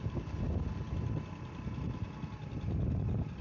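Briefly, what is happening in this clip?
Engine of a moving vehicle running steadily on a road, with gusts of wind buffeting the microphone.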